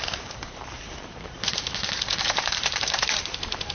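Airsoft gun firing a rapid full-auto burst of about two seconds, starting about one and a half seconds in.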